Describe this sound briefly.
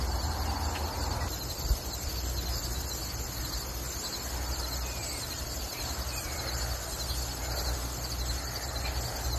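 A steady chorus of insects, several high, thin tones holding unbroken, over soft intermittent rustling of tomato vines being picked through.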